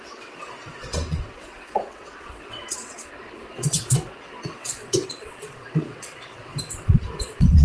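Metal clicks and light knocks of a spanner turning the transit (shipping) bolts on the sheet-metal back panel of a front-load washing machine. Near the end come heavier, louder thuds as the machine is tipped over.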